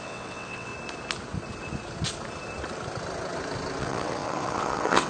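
Steady outdoor background noise with a few sharp clicks, the loudest near the end.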